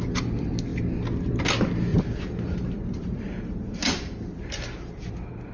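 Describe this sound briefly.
Hotel room tone: a steady low hum with a few sharp clicks and knocks scattered through it.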